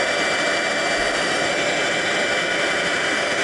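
Handheld craft heat gun blowing steadily: a rush of hot air with a high motor whine. It is heating gold embossing powder to melt it.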